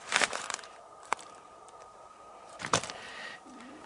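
Old dry railway-sleeper timber being handled: a short crunching rustle near the start, then two sharp wooden cracks about a second and a half apart, the second the louder.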